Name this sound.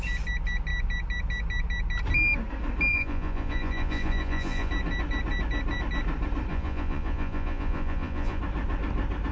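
warning buzzer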